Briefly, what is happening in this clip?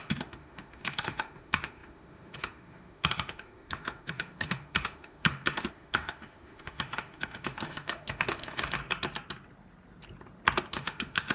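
Typing on a computer keyboard: quick runs of key clicks in bursts, broken by short pauses, with a few single harder keystrokes standing out.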